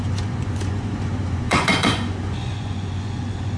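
Three quick clinks of kitchen utensils over a steady low hum.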